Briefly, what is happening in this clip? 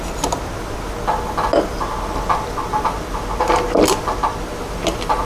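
Light clicks and knocks of objects being handled.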